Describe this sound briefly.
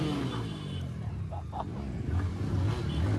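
Motorcycle engine running as the bike is ridden slowly, the revs rising and falling with the throttle.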